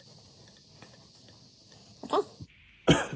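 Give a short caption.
Large flat-blade screwdriver turning a threaded steel insert by hand into an injector hold-down bolt hole in a diesel cylinder head: a few faint scrapes and clicks over a steady hiss.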